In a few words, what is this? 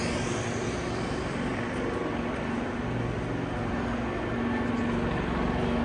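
traffic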